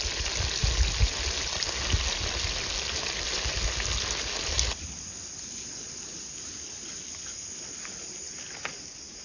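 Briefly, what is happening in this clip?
Pan of stuffed tomatoes, peppers and eggplants sizzling and bubbling over a wood fire, a steady hiss.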